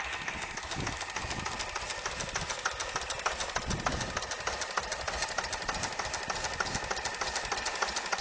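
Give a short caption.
Slavia D8 8 hp stationary engine running.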